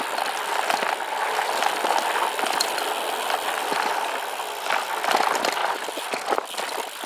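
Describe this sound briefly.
SCOTT Addict Gravel 10 gravel bike descending a rocky dirt road: steady crunching and scrabbling of the tyres over gravel and rocks, with many sharp clicks and rattles as the bike jolts over bumps.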